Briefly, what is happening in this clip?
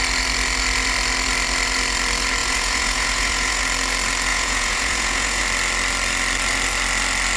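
Walking-beam alpha-type Stirling engine running at a steady speed, its beam linkage, pistons and flywheel making a steady mechanical running noise.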